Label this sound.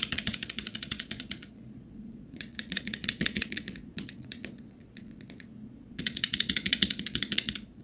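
keyboard switches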